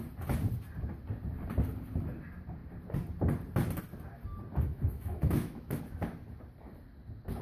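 Irregular thuds and smacks of boxing gloves striking and feet shuffling on the ring canvas during sparring.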